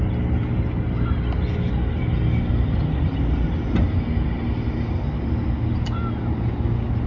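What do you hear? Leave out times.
Aerial ladder fire truck's diesel engine running steadily.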